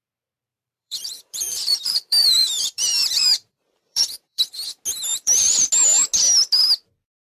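Mouse squeaking: a quick string of short, high-pitched squeaks that waver up and down, starting about a second in, pausing briefly about halfway and ending shortly before the end.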